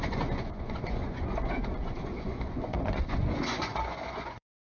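Road and engine noise inside a semi-truck's cab as it swerves off the highway, with a cluster of loud bangs and rattles about three seconds in as the truck jolts and crashes. The sound cuts off suddenly near the end.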